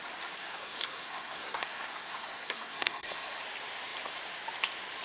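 Steady rush of the Cupatitzio River's white-water rapids, with a few scattered sharp clicks, the loudest about three seconds in.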